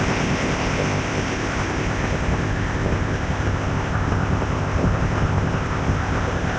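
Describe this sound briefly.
Steady wind rush over the microphone of a car-mounted camera, with the tyre roar of a car driving along a gravel road.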